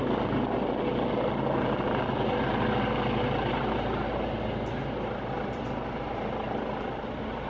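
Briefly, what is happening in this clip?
Helicopter landing, its rotor and turbine making a loud, steady drone.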